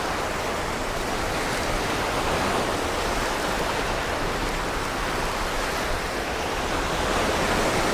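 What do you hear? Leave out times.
Small surf waves breaking and washing up the sand at the water's edge, a steady wash of noise.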